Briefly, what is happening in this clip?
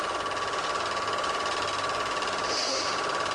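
Super 8 film projector running: a steady mechanical whir and hum.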